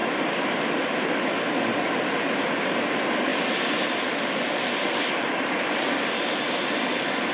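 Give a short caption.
Shortwave static hiss from a Tecsun PL-880 portable receiver scanning up the 41-metre band between stations. The rushing hiss shifts in tone a few times as the frequency steps on.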